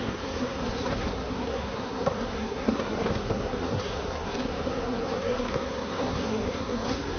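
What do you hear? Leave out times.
A crowd of honeybees buzzing in a steady hum as they fly around an opened, smoked hive, with a few faint clicks here and there.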